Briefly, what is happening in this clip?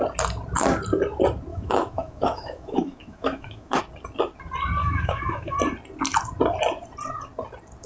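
A person chewing and smacking close to the microphone while eating paratha and curry by hand: many short, wet clicks at an irregular pace.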